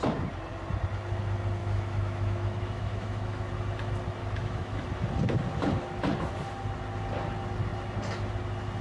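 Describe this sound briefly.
Mobile crane's diesel engine running steadily with a low hum as it hoists a roof section.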